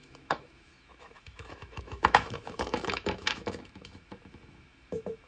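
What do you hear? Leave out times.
Hands opening a plastic toy crayon and handling the small toys inside.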